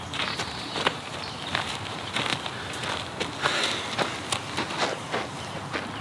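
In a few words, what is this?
footsteps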